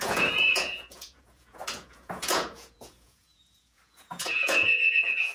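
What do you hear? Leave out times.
German Shepherd vocalizing on a "tell me" speak cue: several short separate sounds with gaps between them.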